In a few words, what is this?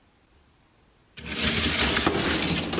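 toy car track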